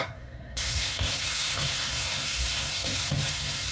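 Sliced onions and spring onions frying in hot oil in a frying pan. The sizzle starts suddenly about a second in and then holds steady, with a few light clicks of metal chopsticks stirring against the pan.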